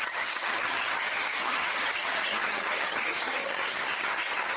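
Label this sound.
applause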